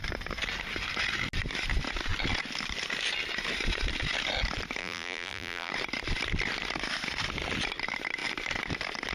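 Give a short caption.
Long-distance tour skates gliding and scraping over clear black lake ice, with many small sharp clicks and cracks throughout.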